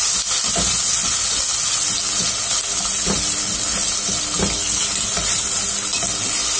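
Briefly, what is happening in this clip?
Sliced onions sizzling steadily in hot oil in a stainless steel saucepan while being stirred with a spatula, with a few faint knocks of the spatula against the pan.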